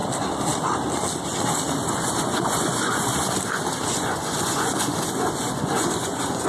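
Feet and paws scuffling and trampling on dry leaves and grass while a dog holds its bite on a padded bite suit. There are scattered sharp clicks, the sharpest about three and a half seconds in.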